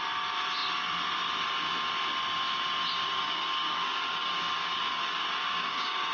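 Self-priming water pump's single-phase electric motor running on test with a steady whine, water pouring from its outlet pipe into the tank. It runs normally after its burnt lead wires were rejoined, and it cuts off near the end.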